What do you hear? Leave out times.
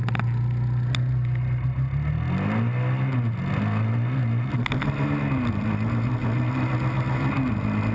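Suzuki Z400 ATV's single-cylinder four-stroke engine under hard riding, its revs rising and falling several times as the throttle is worked, with a few sharp knocks from the ride.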